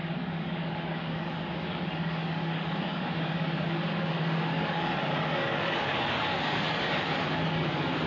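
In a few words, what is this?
train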